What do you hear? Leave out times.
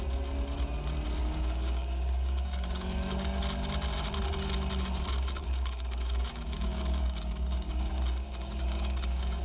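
Onboard sound of a Caterham Seven race car's four-cylinder engine at racing speed, its revs climbing again and again through the gears.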